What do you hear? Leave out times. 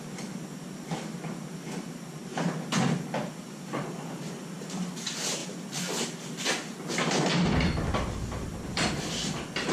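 Metal knocks and rattles from an old sectional garage door panel, its rollers and hinges, as the panel is worked loose and slid out of its track.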